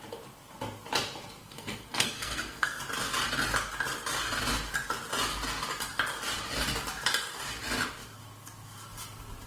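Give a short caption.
Hand-held can opener cutting around the lid of a tin can.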